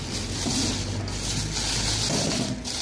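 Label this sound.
plastic bag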